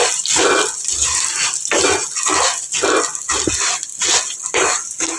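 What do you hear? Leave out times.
A spatula stirs and turns vermicelli roasting in ghee in a nonstick pan.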